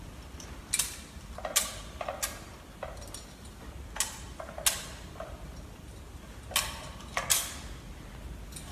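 A thurible swung to cense the Gospel book: faint, sharp metallic clinks of its chains against the censer bowl, about seven in all, mostly in pairs, each with a short ring.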